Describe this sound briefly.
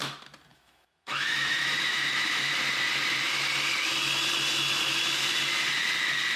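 A few plastic knocks and clicks as the lid is fitted onto a food processor bowl.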